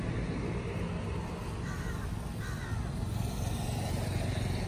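Steady low outdoor rumble, with two faint caws about two and three seconds in.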